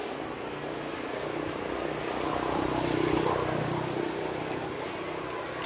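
A motor vehicle's engine passing by, its hum swelling to a peak about three seconds in and then fading.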